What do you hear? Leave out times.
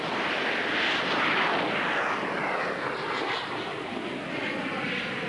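Harrier GR7 jet's Rolls-Royce Pegasus vectored-thrust turbofan powering up for takeoff: a whine rising in pitch.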